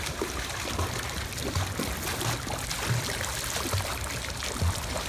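Splashing of a child's kicks and arm strokes as he swims face-down across a swimming pool, a sharp splash every second or less over a steady wash of water.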